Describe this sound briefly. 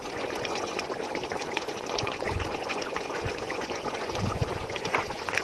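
Chicken masala simmering in a large aluminium pot over a wood fire, left to cook through: a steady bubbling hiss with many small pops.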